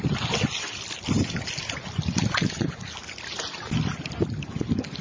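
Water sloshing and trickling against a small boat's hull, with wind gusting on the microphone and now and then a light knock.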